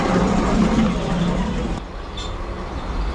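Miniature railway train running, a steady noisy rumble with voices faintly in the background; about halfway through the sound drops abruptly and becomes quieter and thinner.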